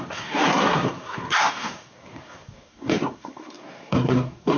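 Rustling and handling noise, then a few sharp knocks about three seconds in and again just after four, as hard hand tools are handled on a tabletop.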